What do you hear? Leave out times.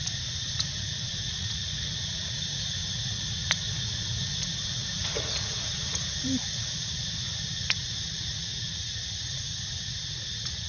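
Steady, shrill chorus of insects in several high-pitched bands, over a low steady rumble.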